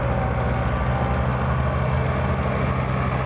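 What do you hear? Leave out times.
Farm tractor diesel engine running steadily under load while pulling a heavily loaded sugarcane trolley.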